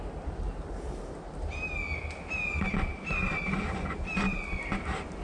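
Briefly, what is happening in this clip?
A bird calling repeatedly: about six drawn-out calls, each falling slightly in pitch.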